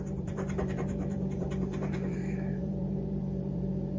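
Metal bottle opener scraping the coating off a paper scratch-off lottery ticket in a quick run of short strokes that fade out after about two seconds. A steady low hum runs underneath.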